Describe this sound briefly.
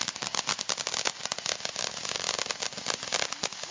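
Consumer ground-fountain firework going off.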